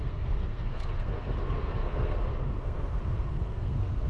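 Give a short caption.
Wind buffeting the microphone of a moving bicycle's camera, a loud, steady low rumble with no let-up, mixed with the hiss of the tyres on the path.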